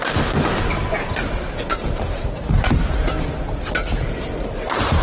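Badminton doubles rally: the shuttlecock is struck back and forth by rackets, about seven sharp cracks roughly a second apart. A man's shout comes right at the end as the point finishes.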